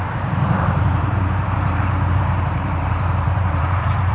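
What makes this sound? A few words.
engine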